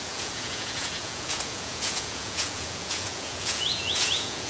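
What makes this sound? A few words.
bird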